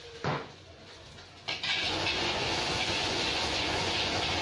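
Nasi goreng frying in a hot wok over a gas burner: a sharp clatter about half a second in, then a loud steady sizzle that starts suddenly just before two seconds in.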